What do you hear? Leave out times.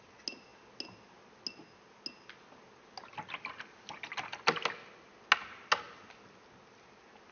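Short ringing clinks of a brush against porcelain painting dishes, with a little water sloshing.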